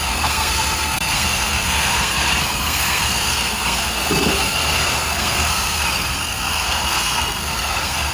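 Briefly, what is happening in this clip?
Large steel cauldron of water at a rolling boil, giving off a steady hiss of steam.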